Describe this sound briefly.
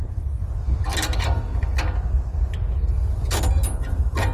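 A wrench turning the threaded cable adjuster nut on a garden-tractor plow lift, tightening it to take up the cable.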